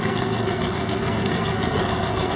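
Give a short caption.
Outboard motor idling steadily, a low even hum under the wash of wind and water.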